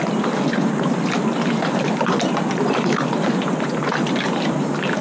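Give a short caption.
Small waves lapping against moored motorboat hulls and a wooden jetty.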